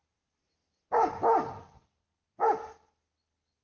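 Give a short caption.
Briard barking.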